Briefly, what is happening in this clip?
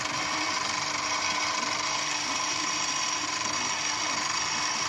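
Milling machine running steadily with a whine from many held tones as its 2.4 mm drill bores a tapping-size hole for an M3 grub screw through a steel wheel blank.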